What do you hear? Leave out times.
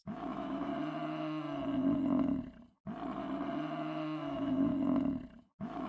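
African buffalo bellowing.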